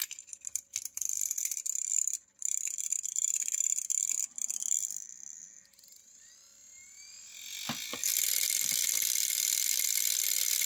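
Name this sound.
floppy drive motor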